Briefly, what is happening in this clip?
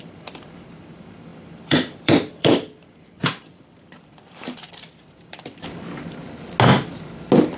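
Hammer striking a rivet setter to set domed nickel rivets through leather on a steel block.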